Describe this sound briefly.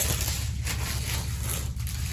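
Soft rustling and crinkling of diamond painting canvases and their plastic cover film as the stack is handled and a sheet is moved aside, over a low steady hum.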